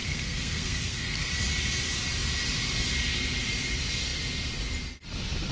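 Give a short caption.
Airbus A320 jet engines at taxi power as the airliner rolls past: a steady low rumble with a thin high whine held on one pitch.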